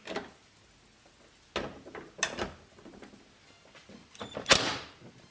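Socket wrench on a long extension loosening the mounting bolts of a pickup's tow mirror: a few separate metallic clicks and knocks, the loudest a little under five seconds in.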